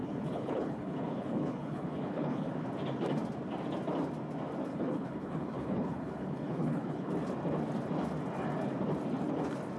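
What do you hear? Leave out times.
Limited express train running at speed, heard from inside the passenger car: a steady rumble of wheels on rail with frequent irregular knocks and clatters.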